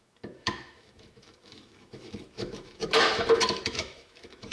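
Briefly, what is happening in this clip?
A hand tool rasping back and forth in quick, repeated strokes against the rusty cleaver's riveted wooden handle.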